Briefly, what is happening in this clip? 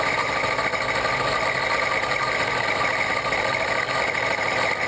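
Small 66/80cc Chinese two-stroke bicycle engine kit running steadily under way, its pitch holding even with no rises or drops.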